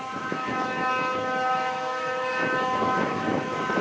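Multi-tone air horn of South Shore Railroad 'Little Joe' 2-D-D-2 electric locomotive 803 sounding one long, steady chord as it approaches, its lowest note dropping out a little past halfway.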